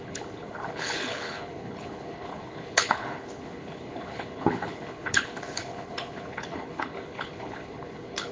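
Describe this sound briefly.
Close-up eating sounds of a person eating rice and curry by hand: irregular wet mouth clicks and chewing, with a few sharper bites standing out, over a faint steady hum.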